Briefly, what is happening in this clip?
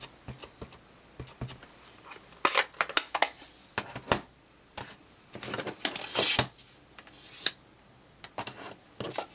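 Small clicks and taps of craft tools and cardstock being handled on a work mat.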